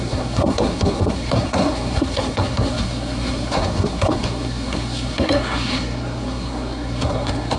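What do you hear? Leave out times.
Slotted spatula scraping and tapping against a frying pan while stirring ground meat as it browns. The taps come in scattered clusters.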